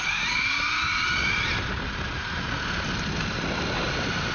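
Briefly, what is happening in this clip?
Onboard sound of a 1/8-scale brushless electric RC car running on a 6S LiPo at speed on asphalt.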